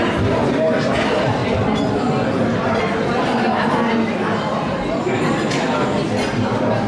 Kurhaus Dangast - cafe ambience
Kurhaus Dangast, popular cafe restaurant for weekenders
(Sony PCM D50, Primo EM172)